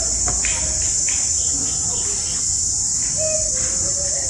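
A steady, high-pitched insect drone, with faint voices in the background.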